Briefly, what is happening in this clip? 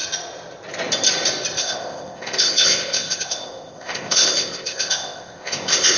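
Cable-pulley machine working through repeated pulls.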